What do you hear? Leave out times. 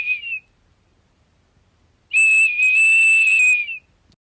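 Small plastic toy whistle blown by a golden retriever.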